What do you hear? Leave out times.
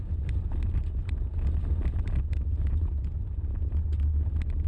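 Off-road vehicle driving on a rough gravel dirt track, heard from inside the cab: a loud, steady low rumble of engine and tyres, with frequent small clicks and rattles from gravel and the vehicle's body.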